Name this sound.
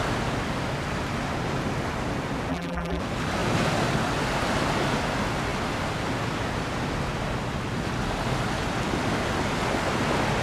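wind and water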